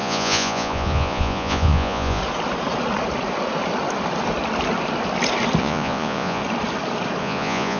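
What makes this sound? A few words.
rushing noise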